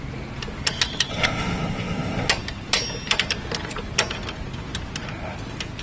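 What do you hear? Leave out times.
Scattered light metallic clicks as the rear drum brake's adjuster nut is turned off the threaded brake rod by hand.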